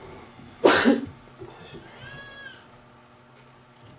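A person coughing, a quick double cough about a second in, followed about a second later by a faint, brief high squeak that rises and falls in pitch.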